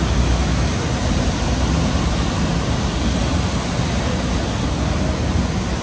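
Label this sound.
traffic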